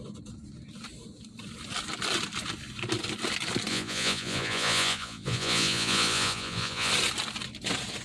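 Christmas wrapping paper being torn and crumpled off a cardboard box. The tearing is light at first and grows into several seconds of steady, loud crinkling from about two seconds in.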